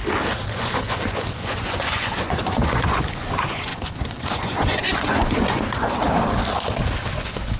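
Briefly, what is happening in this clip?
A Mercedes W126's old one-piece floor carpet and its stiff backing being pulled and dragged out of the car: continuous rustling and crackling with many small snaps and scrapes, and a few louder knocks.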